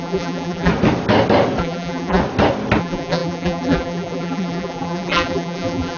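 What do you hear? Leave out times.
Irregular knocks and clatter of things being handled on a kitchen counter.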